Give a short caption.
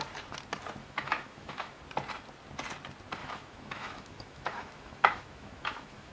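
Wood fire crackling in an open stove firebox: irregular sharp pops and snaps.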